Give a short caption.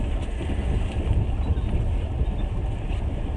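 Passenger train running at speed, heard from inside the carriage: a steady low rumble of wheels on rails with a fainter hiss above it.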